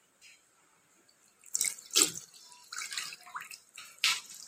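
Water splashing and dripping as feet are washed, in irregular splashes starting about one and a half seconds in.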